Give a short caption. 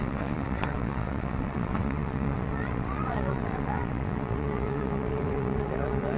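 Steady cabin noise inside an Airbus A320 on approach.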